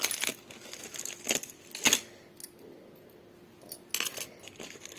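Bangles clinking and rustling as they are handled and lifted out of a jewellery box: a handful of short, separate clinks with quiet gaps between.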